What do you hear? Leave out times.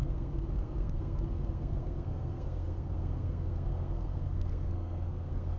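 Car in motion heard from inside the cabin: a steady low rumble of engine and tyre road noise.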